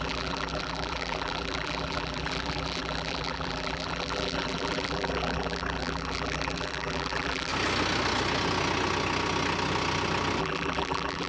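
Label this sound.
tractor engine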